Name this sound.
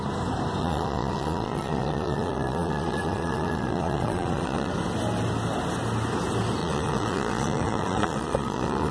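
bus engine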